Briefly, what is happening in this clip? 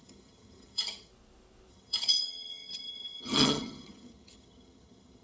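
Metal oven rack and door being handled while a flatbread on parchment paper is checked.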